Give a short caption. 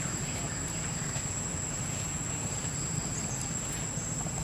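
Steady outdoor insect drone: one unbroken high-pitched tone over a faint low hum, with a few soft scattered clicks.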